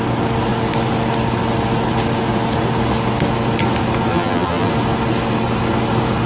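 A steady mechanical hum from a kitchen appliance runs under a faint even hiss. A few sharp clicks sound as a utensil knocks the stainless steel pot while bok choy leaves are tossed; the loudest come about three and a half seconds in and near the end.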